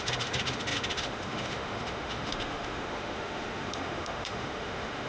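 Wood campfire crackling over a steady hiss: a quick run of small crackles in the first second or so, then a few single sharp pops.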